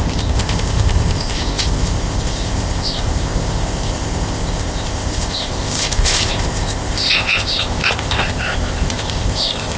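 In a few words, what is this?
bird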